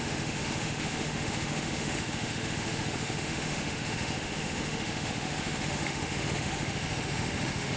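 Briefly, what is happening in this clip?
Band sawmill running steadily, its blade sawing lengthwise through a teak log.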